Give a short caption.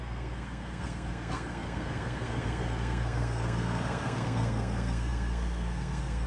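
Class 222 Meridian diesel multiple unit running slowly past.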